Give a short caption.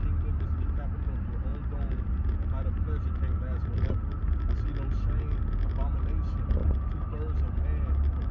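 A man's voice talking inside a moving car, over a steady low road and engine rumble in the cabin.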